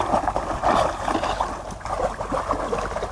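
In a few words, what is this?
water splashing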